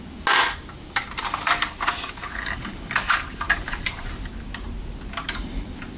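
A sharp click about half a second in, then a scatter of lighter clicks and knocks from a 1:18 diecast model car's plastic and metal opening parts being handled.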